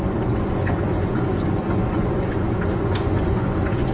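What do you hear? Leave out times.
Milkfish frying in oil in a lidded pan: a steady sizzle with a few sharp pops of spattering oil.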